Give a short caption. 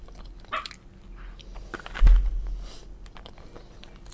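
Close-miked chewing of a soft matcha cake cube, with many small mouth clicks.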